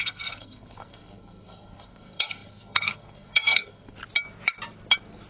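Metal spoon and fork clinking and scraping against a ceramic plate as food is scooped up, with a run of sharp clinks in the second half.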